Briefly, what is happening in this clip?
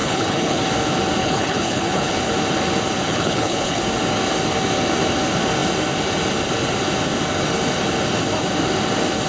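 MD902 Explorer NOTAR helicopter's twin turboshaft engines running on the ground: a constant turbine whine with several steady tones over an even hiss.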